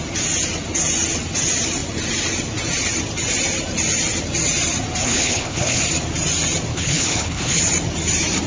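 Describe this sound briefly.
Automatic cutlery feeding and flow-pack packaging machine running.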